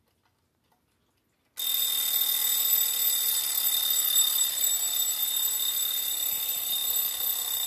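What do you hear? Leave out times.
A clock's alarm going off.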